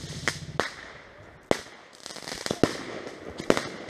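Consumer fireworks going off close by: about eight sharp bangs at uneven intervals, some in quick pairs. The single loudest one comes a little before the middle.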